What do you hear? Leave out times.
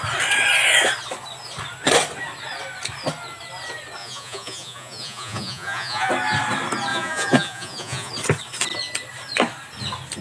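Backyard chickens clucking.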